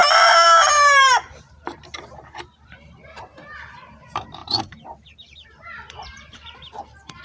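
A rooster crows once, a loud call of about a second and a half that falls in pitch at the end. After it come faint hen clucking and light wooden clicks and knocks as the coop's small wooden door is unlatched and opened.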